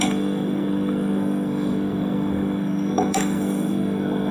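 A metal spoon clinks twice, about three seconds apart, as sauce is spooned over fried chicken wings, over a steady low hum.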